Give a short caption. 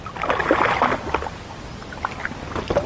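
Water splashing and sloshing against a small fishing boat, in two short bouts.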